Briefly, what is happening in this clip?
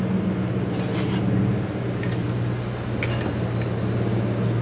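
A stainless steel pot of fish and vegetables boiling hard on a gas stove, a steady low rumble. A few sharp metallic clinks break in.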